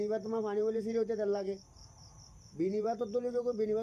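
Crickets chirping in a steady, unbroken high trill under a man's voice, which pauses for about a second in the middle.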